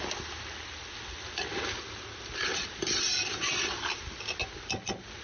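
A spoon stirring and scraping meat and dried shrimp around a metal cooking pot, in three scraping swishes with a few sharp clicks of the spoon against the pot.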